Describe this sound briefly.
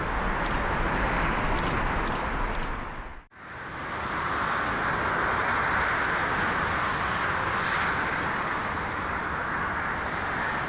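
Jet engine noise of a Boeing C-17A Globemaster III's four turbofans.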